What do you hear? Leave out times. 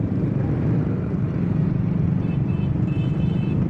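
Road noise from the back of a moving motorcycle taxi in dense, slow city traffic: the bike's engine mixed with the cars and scooters packed around it. A steady low rumble that dips briefly a few times.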